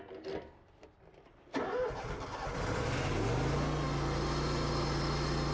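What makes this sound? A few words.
mower engine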